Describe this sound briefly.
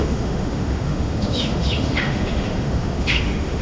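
Small songbirds chirping.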